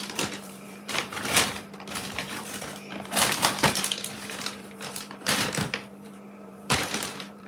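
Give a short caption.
Clear plastic bag rustling and crinkling in five separate bursts.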